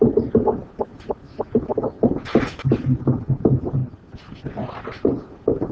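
A pen stylus tapping and scraping on a writing screen while handwriting, heard as a quick, irregular run of short clicks.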